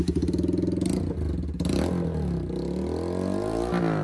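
Bajaj Pulsar N160's single-cylinder engine running and being revved through a dual-side, four-silencer Akrapovic-style exhaust. The pitch drops and climbs again about three and a half seconds in.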